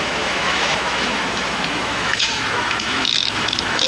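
A handgun being handled: one sharp click a little past halfway and a few lighter clicks near the end, over a steady hiss.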